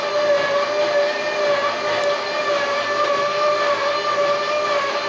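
A steady, loud whine held at one pitch with several overtones and a slight waver.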